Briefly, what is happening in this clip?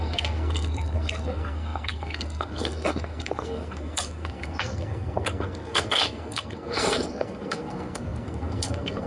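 Close-miked eating by hand: wet chewing and smacking with many sharp mouth clicks and occasional crunches as fried fish head, mutton fat curry and rice are bitten and chewed.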